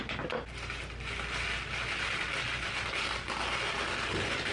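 Bubble-wrap packaging crinkling and rustling as it is pulled open by hand: a few sharp clicks at first, then a dense, steady crackle.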